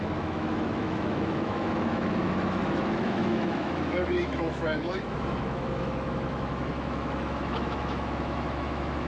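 Gardner diesel engine of a Bristol VR double-decker bus running under way, heard from inside the passenger saloon. Its low note shifts about three and a half seconds in and then holds steady.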